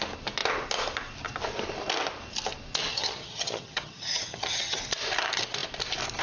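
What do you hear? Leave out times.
Small toy cubes and a plastic cup clattering and tapping on a high chair tray as they are handled: many irregular clicks and knocks.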